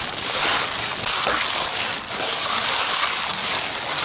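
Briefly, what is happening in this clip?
Plastic-gloved hand tossing and squeezing bean sprouts, cucumber and grated coconut in a bowl: a steady crinkle of the glove and rustle of the crisp vegetables, with a few sharp clicks.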